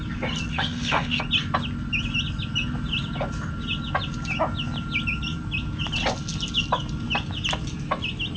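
Backyard chickens clucking, with many short high chirps of chicks peeping throughout, over a steady low rumble.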